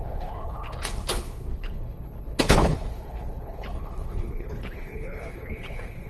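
A low steady drone with scattered faint clicks, broken about two and a half seconds in by a single loud bang. In the second half, faint high tones glide up and down.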